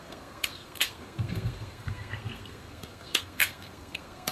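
A kitchen knife slicing pieces off a peeled taro corm held in the hand, a few sharp snaps as the blade cuts through the firm flesh.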